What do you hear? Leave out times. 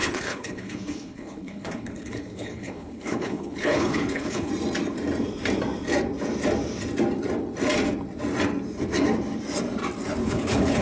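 Ceramic heater grates scraping and grinding against the gas heater's metal frame as they are pushed into place.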